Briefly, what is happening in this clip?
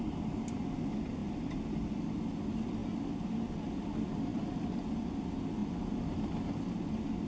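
Steady engine noise heard inside the cabin of a Boeing 777-300ER taxiing on the ground: its GE90 engines running at idle thrust as a low, even rumble with a faint steady tone above it.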